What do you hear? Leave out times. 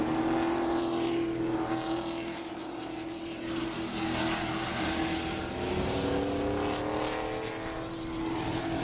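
A pack of late model stock cars racing on a paved oval, their V8 engines running hard.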